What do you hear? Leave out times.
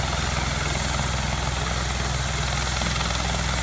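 MV-22 Osprey tiltrotor hovering close overhead: loud, steady rotor and turboshaft engine noise.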